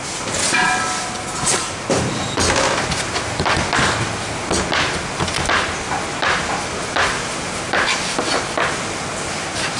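A run of about a dozen sharp, irregular knocks and clacks over several seconds, with a brief high pitched squeak about half a second in.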